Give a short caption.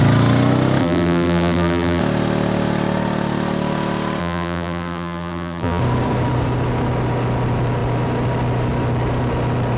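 ATV engine running steadily as the quad is ridden along a gravel trail.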